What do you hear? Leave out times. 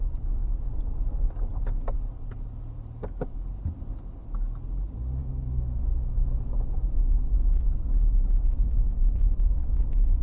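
Car driving on a gravel and dirt road, heard from inside the cabin.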